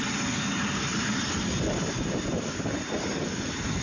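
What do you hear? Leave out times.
Cessna 525B Citation CJ3 business jet taxiing with its two Williams FJ44 turbofans running, a steady jet noise with a high whine that slowly rises and falls in pitch as the jet turns.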